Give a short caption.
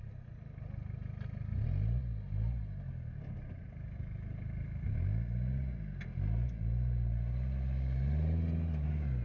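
Small 4x4's engine revving up and dropping back again and again as it crawls over steep dirt mounds and ruts under load.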